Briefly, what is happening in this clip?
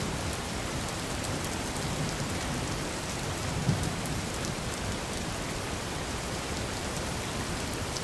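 Steady heavy rain hissing, mixed with the rush of a waterfall. Low rumbles of distant thunder roll in several times.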